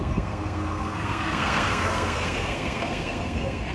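Road traffic: a motor vehicle passing close by, its engine and tyre noise swelling to a peak about halfway through and then easing off.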